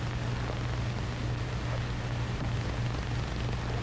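Low steady hum with a faint hiss: the background noise of an old television soundtrack during a pause, with a few faint ticks.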